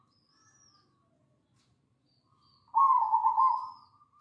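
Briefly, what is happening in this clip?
Local-strain zebra dove (perkutut) cooing.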